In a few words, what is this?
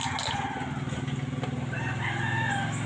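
rooster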